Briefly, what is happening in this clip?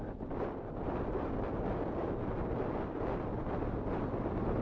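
Motorcycle engine running under way with heavy wind rush on the camera microphone.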